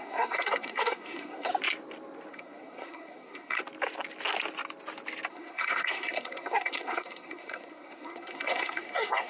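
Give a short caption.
Scattered metallic clinks, taps and rattles of hand tools, sockets and bolts being handled in a car's engine bay while the intake manifold bolts are being undone.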